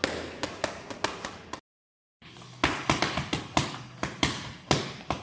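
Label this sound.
punches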